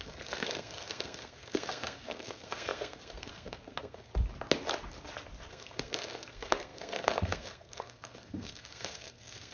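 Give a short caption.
Plastic bag crinkling and crumpling in irregular crackly bursts as hands break it up and pull it out from inside a yarn-wrapped netted vessel. The bag had been the form that the basket was wrapped around.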